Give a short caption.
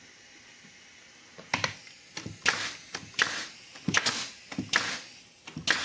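Pneumatic brad nailer firing brads into plywood.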